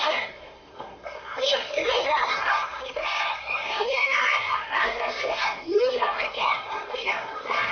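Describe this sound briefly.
A group of kindergarten children chattering and talking over one another, their high young voices overlapping without pause.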